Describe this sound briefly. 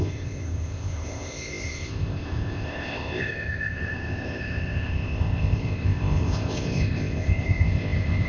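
Freight train cars rolling past with a steady low rumble, with several high wheel squeals coming and going over it.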